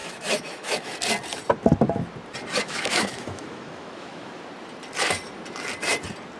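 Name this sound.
saw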